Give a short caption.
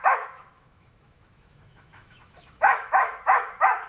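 German Shepherd barking in six short volleys of three to five rapid barks each.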